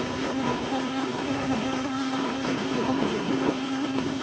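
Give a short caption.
Electric mixer grinder running steadily, its steel jar grinding spinach, garlic, ginger and tomato into a paste.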